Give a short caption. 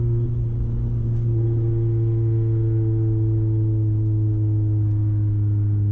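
Honda H22A Euro-R 2.2-litre VTEC inline-four with a 4-2-1 header and 3-inch exhaust, heard from inside the cabin pulling at a steady part-throttle cruise.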